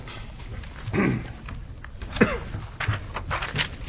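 A throat being cleared, followed by a few short low vocal sounds and rustles.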